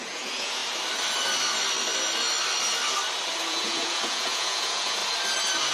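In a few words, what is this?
table saw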